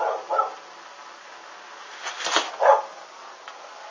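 A dog barking: two short barks at the start, then two more about two and a half seconds in.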